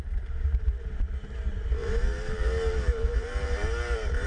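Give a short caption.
A 65cc two-stroke dirt bike engine being ridden hard, its pitch rising and falling over and over as the throttle is opened and shut and gears change. Heard close from a helmet camera, with a steady low rumble of wind on the microphone.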